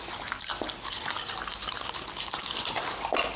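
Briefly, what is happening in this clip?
A dog chewing stir-fried meat, with many sharp, irregular crunches and bites.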